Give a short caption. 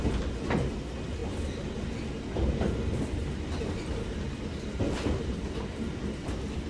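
Running sound inside a KuMoHa 61 old-type electric railcar powering up an uphill grade.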